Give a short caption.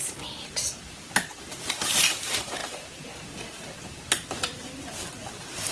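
Scattered light clicks and taps from hands handling a woven wood-splint basket.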